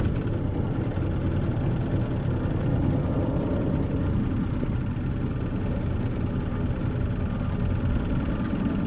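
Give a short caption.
Hunter 36 sailboat's inboard diesel engine running steadily at idle.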